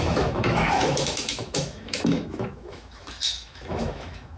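Socket wrench ratcheting and clicking on the jackshaft bolt as it is tightened against the brake-held rotor, with a single sharp metallic click and a brief high ring about three and a half seconds in.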